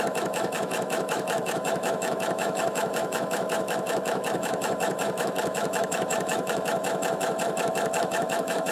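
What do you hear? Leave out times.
Domestic sewing machine running steadily at speed during free-motion quilting: a steady motor tone under a fast, even clatter of needle strokes.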